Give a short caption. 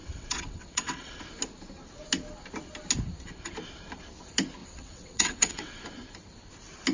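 Ratchet wrench clicking in short, irregular runs as a front brake caliper bolt is tightened by hand.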